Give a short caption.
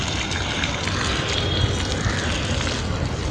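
Water from a garden hose running and splashing onto soil and straw mulch, with a steady low rumble underneath.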